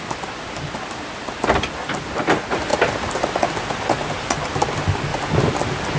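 Typing on a laptop keyboard: faint, irregular key clicks, coming thicker from about one and a half seconds in.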